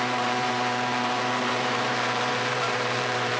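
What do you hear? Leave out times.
Rans ultralight aircraft's engine and propeller running steadily at high power through the takeoff roll and climb-out, heard from inside the cockpit.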